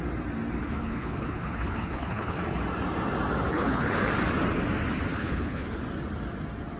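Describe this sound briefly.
A road vehicle passing by.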